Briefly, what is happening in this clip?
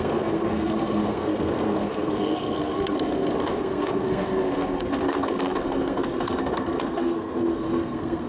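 Mountain bike rolling along an asphalt path.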